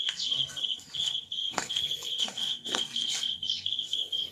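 An insect chirping steadily, a high pulsed call of one even pitch repeating about four times a second, with a couple of faint clicks midway.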